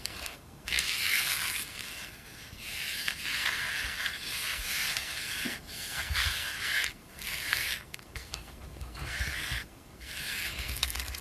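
Close-miked scratching and rubbing on a small object, in about six strokes of a second or two each with short pauses between them.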